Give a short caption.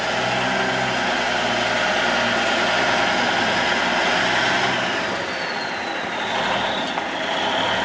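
Diesel engine of a loaded 1975 Dodge Bighorn logging truck running as the truck drives, its pitch shifting up and down.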